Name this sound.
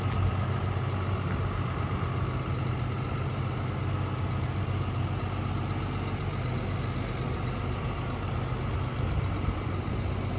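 diesel truck engine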